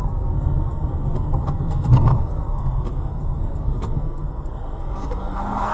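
Car driving on a wet winter road, heard from inside the cabin through a dashcam: a steady low road and engine rumble with scattered clicks, a loud thump about two seconds in, and a hiss near the end.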